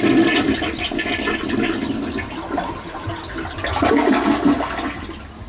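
Toilet flushing with its water supply shut off, to empty the tank: water rushes and swirls down the bowl, swells again briefly about three and a half seconds in, then fades out.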